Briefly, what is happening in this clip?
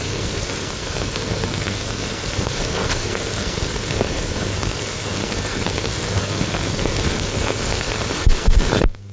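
Steady hiss and low mains hum from an old newsreel film soundtrack, with scattered clicks and pops.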